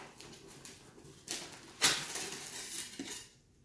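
A cardboard shipping box being opened and its foam insulation lid pulled out and set down: rustling and scraping with a few sharp knocks, the loudest about two seconds in.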